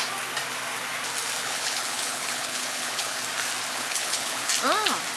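Food sizzling as it cooks, a steady crackling hiss. A short voice sound rises and falls about four and a half seconds in.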